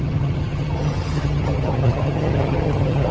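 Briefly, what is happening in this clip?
MTR Kwun Tong Line C-train running at speed, heard from inside the passenger car.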